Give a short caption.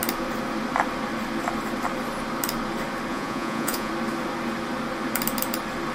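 Scattered soft clicks of a computer mouse and keyboard, single or in short clusters with pauses between, over a faint steady room hum.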